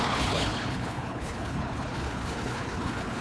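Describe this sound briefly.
Outdoor street background noise: a steady low rumble.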